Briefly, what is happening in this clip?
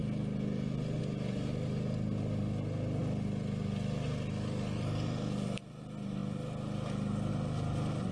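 Husqvarna ride-on lawn mower's engine running steadily under load while its deck cuts long grass.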